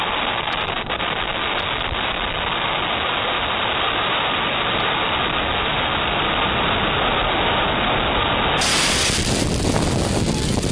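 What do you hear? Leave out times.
Small surf breaking and washing up the sand, with wind rushing on the microphone.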